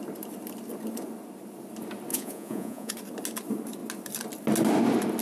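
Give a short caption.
Close handling noise from wiring a plastic switch-and-socket board.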